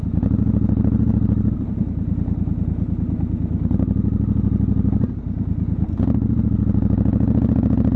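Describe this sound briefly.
Triumph Scrambler 1200 XC's 1200 cc parallel-twin engine running through slow city traffic.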